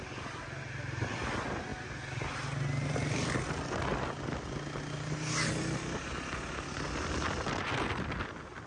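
Engine and road noise of a moving vehicle, a steady low drone, with other traffic passing close by, including a motorcycle about three and a half seconds in.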